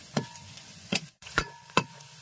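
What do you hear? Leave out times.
A wooden ladle stirs and knocks against a metal pan, each knock giving a short metallic ring, while chopped ginger, green chillies, curry leaves and dried red chillies fry in oil.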